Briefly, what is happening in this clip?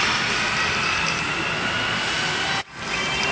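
Steady gym background noise with a faint whine rising slowly in pitch.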